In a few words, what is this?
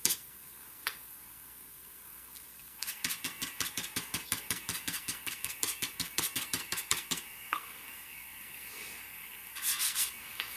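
pastel stick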